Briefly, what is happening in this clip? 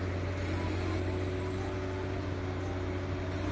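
Diesel engine of a large telescopic crawler crane running steadily, a low even hum with no change in pitch.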